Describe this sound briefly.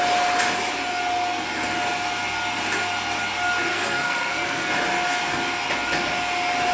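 Vacuum cleaner running steadily with a constant high whine while the dusty stairs are vacuumed, with occasional light knocks.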